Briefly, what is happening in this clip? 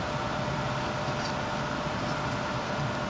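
Whittling knife cutting shavings from a small wooden horse carving.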